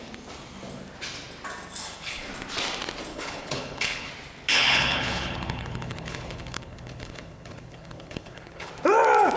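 A heavy stairwell door opening with a sudden loud metallic clunk about four and a half seconds in, ringing and echoing in the hard-walled stairwell, among scattered light taps of steps. A short voice sound comes near the end.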